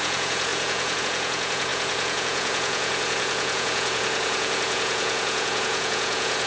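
Subaru Impreza's 2.0-litre FB20 flat-four boxer engine idling steadily, with an even hiss, while it warms up toward the thermostat opening. The engine has oil in its coolant, which the owner takes for a failed head gasket.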